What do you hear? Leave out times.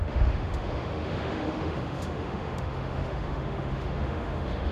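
Outdoor field noise: a gusty low rumble with a steady engine-like hum and a few faint clicks.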